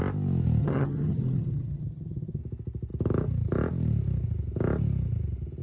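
KTM Duke 125's single-cylinder engine idling through an aftermarket Akrapovic-style slip-on silencer held onto the bend pipe by hand. It is blipped about five times in short, sharp revs as a sound check of the exhaust.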